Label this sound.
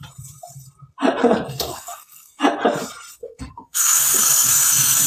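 water tap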